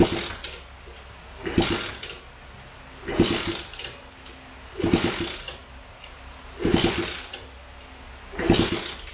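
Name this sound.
motorcycle kickstart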